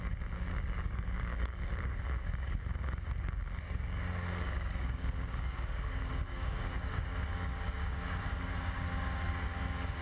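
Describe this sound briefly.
Light amphibious aircraft's engine and propeller running steadily in flight, heard from a camera mounted outside on the airframe, with heavy wind rumble over the microphone.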